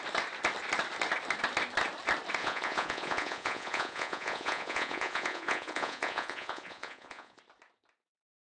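A small gathering of guests applauding, a dense clatter of many hands clapping that fades away about seven and a half seconds in.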